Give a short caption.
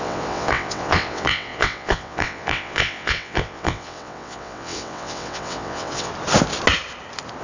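Axe splitting firewood on a chopping block.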